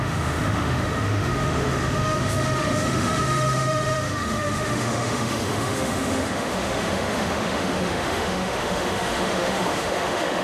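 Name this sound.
freight train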